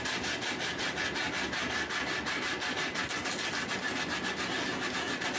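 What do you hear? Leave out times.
Sandpaper disc rubbed by hand over the wood of an easel joint in quick back-and-forth strokes, with two short pauses.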